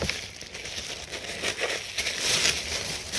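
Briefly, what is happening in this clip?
Thin disposable plastic apron crinkling and rustling as it is unfolded, pulled over the head and tied on, with a few sharper crackles of the plastic.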